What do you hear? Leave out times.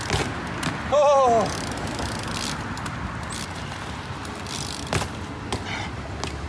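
BMX bike rolling on an asphalt driveway, its tyres on the rough pavement with scattered clicks and knocks.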